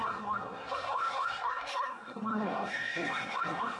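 Horse whinnying twice in a row, each a long call with a fast, quavering pitch.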